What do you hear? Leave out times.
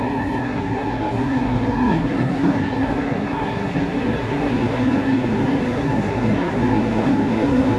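A train running along the track.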